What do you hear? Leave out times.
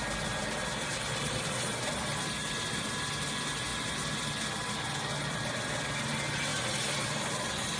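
Toilet-roll cutting machine running.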